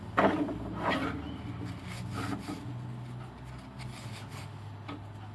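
Soft handling noises of a model rocket body tube, nose cone and elastic shock cord being worked by hand, as the shock cord is pushed into the tube: a few rubbing, scraping knocks, the loudest about half a second in.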